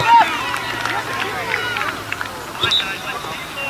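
Players and spectators shouting at an outdoor soccer game, loudest in the first half-second, with scattered shouts and a few sharp knocks through the rest.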